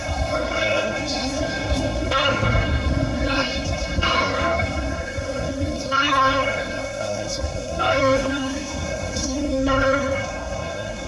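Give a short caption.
Slow bell chimes.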